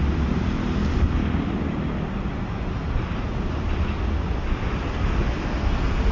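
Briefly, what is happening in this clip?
Street traffic at a busy intersection: a steady rumble and hum of many engines, with motor scooters and cars idling in a queue at a traffic light.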